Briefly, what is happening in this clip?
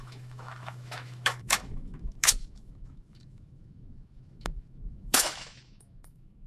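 Metallic clicking and clinking of cartridges and a magazine being handled.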